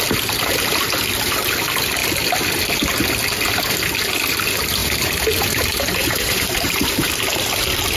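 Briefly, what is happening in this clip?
Water pouring from a bamboo spout onto a wooden water wheel and splashing in a steady rush.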